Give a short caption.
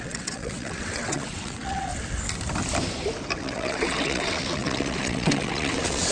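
Steady rushing noise of water along the hull and air over the microphone as a small fishing boat moves across calm river water.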